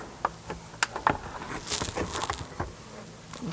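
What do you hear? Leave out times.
Scattered clicks, knocks and scraping as a car's plastic undertray (air shield) is worked loose and pulled down from under the front bumper.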